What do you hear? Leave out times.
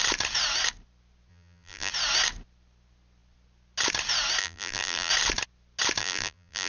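Press photographers' camera shutters clicking in rapid bursts.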